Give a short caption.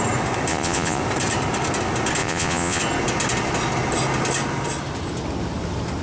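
Steady running noise of air-conditioning equipment under rapid, irregular mechanical clicking and rattling.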